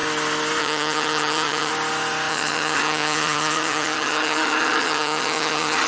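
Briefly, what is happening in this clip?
Stihl HS45 two-stroke hedge trimmer running at full throttle while trimming shrubs.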